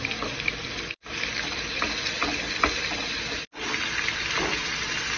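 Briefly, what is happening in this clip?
Shrimp sizzling in hot oil in a frying pan while tongs turn them over, with small clicks of the tongs against the pan and shrimp.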